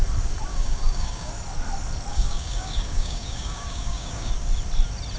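Small birds calling in a field: a quick series of short, high chirps, about three a second, with a few fainter whistled notes, over a steady high insect drone and a low rumble.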